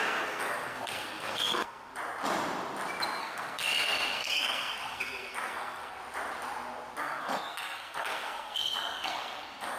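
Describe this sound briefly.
Table tennis balls clicking irregularly off tables and bats, some clicks with a short ringing ping, in an echoing sports hall.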